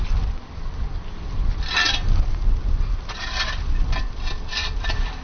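Wood chips and bark being swept and scooped up with a long-handled plastic dustpan on a concrete floor: a handful of short scraping strokes, the first about one and a half seconds in.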